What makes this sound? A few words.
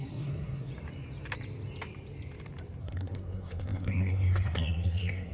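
toy gun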